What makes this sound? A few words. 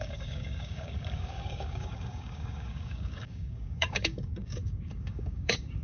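pouring liquid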